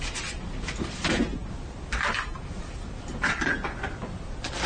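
Handling noises of fishing gear and its packaging: a few scattered short rustles and a sharp click or tap about one and a half seconds in.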